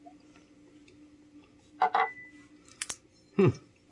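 Mouth sounds of a man tasting neat tequila: a short sip about two seconds in, then two quick lip smacks a second later, followed by an appreciative 'hmm'.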